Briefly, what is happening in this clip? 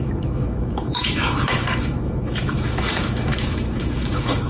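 Metal spoon scraping and clinking against a glass bowl of ice cream, in scattered small clicks.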